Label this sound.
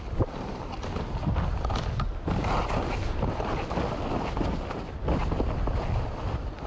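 skis on snow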